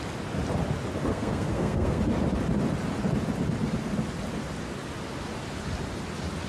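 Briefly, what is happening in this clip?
Thunderstorm.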